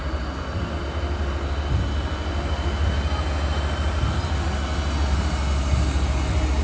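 Heavy diesel fire engines driving slowly past in a procession: a steady low engine rumble that grows a little louder toward the end as the next truck comes up.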